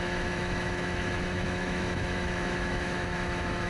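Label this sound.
outboard motor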